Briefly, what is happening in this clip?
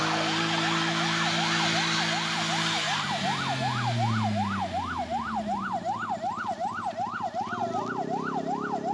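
A siren yelping steadily.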